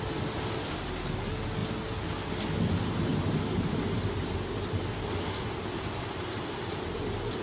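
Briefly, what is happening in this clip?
Steady heavy rain with two rolls of thunder.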